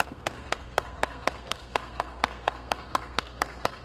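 One person clapping their hands at a steady, even pace, about four claps a second.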